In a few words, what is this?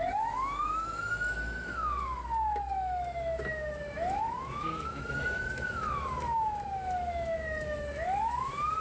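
siren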